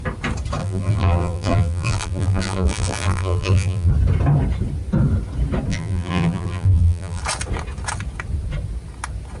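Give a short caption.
Lutino cockatiel grinding its beak as it drowses: soft, irregular clicking and scraping, the sign of a content bird settling down to sleep. A couple of low bumps break in.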